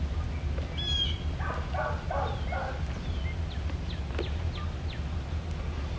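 Birds calling: a short chirp about half a second in, then four quick calls in a row around one and a half to two and a half seconds in, with scattered faint chirps. A steady low hum runs underneath.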